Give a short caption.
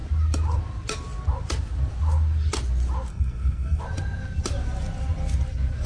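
Machete chopping cassava roots off the woody stem.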